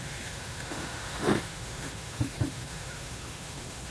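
A rag wiping old grease off a pop-up camper's lift screw drive, over a low steady hiss: one brief rub about one and a half seconds in, then two light knocks close together.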